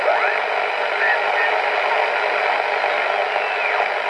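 Audio from a BC-348-N World War II aircraft shortwave receiver being tuned across a band: steady static hiss, with faint whistles sliding up and down in pitch as the dial passes signals, near the start and again near the end.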